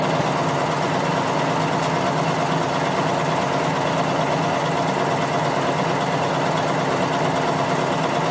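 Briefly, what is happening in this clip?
GM New Look transit bus's Detroit Diesel 6V71 two-stroke diesel idling steadily while the bus stands still.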